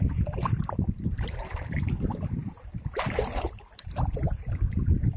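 Shallow sea water sloshing and lapping close to the microphone, with irregular small splashes and one louder splash about three seconds in.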